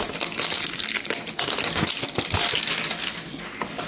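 Clear cellophane wrapper being peeled and torn off a cardboard trading-card box, a dense crinkling and crackling of plastic that eases off near the end.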